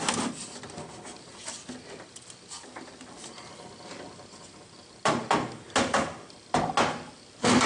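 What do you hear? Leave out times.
Irregular clinks, knocks and a few longer scrapes of metal motor parts being handled and fitted together: the housing and end bell of a Dayton capacitor-start motor being reassembled around its rotor.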